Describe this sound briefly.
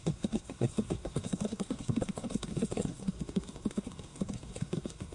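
Horse hooves clip-clopping in a steady walking rhythm.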